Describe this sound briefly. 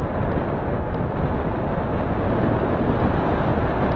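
Steady wind rush on an action camera's microphone on a moving bicycle, mixed with the rolling noise of the tyres on asphalt.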